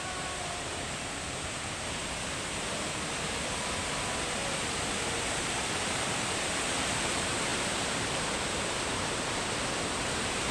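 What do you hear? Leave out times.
Fast mountain river rushing over rocks in white-water rapids: a steady, loud rush of water that grows slowly a little louder.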